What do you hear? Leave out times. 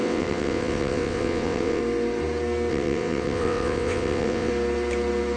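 Electric countertop blender running steadily with a high, even motor whine while oil is trickled in through its lid, emulsifying into mayonnaise.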